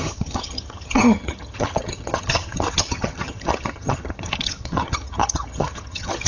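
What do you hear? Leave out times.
Close-up eating sounds: biting into and chewing large steamed buns stuffed with glass noodles, full of small clicks from the mouth and food.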